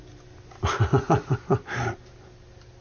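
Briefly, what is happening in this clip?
A man laughing.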